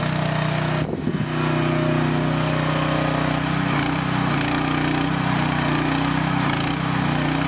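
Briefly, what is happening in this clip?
MIVA VA13 mini excavator's small engine running steadily as the machine travels on its tracks and works its boom. Its note shifts a little now and then.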